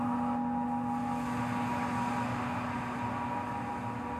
Govalle, Austin, TX, USA - Container Room Recording - Samplers Running Amok
Room recording in a container studio with natural reverb and faint cicadas. Made with a Marantz PMD661 & a pair of DPA 4060s.